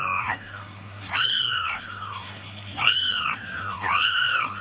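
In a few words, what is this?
kitten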